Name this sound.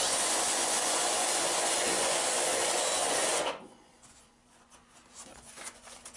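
power tool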